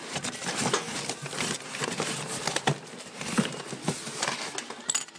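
Handling noise of a package being unwrapped: crinkling and rustling of paper and plastic wrapping with irregular clicks and knocks close to the microphone.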